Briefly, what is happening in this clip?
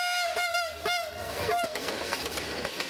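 Diesel locomotive 64-0974-7's air horns played in a long show of short and held blasts, with pitch wavering between notes.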